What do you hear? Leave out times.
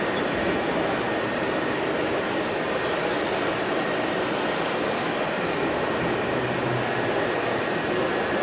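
Steady, loud din of RC machinery working amid hall noise, with a faint steady high whine running under it.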